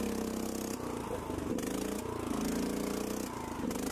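Mud mower's small riding-mower engine running hard and revving. Its pitch holds, drops off and comes back up several times.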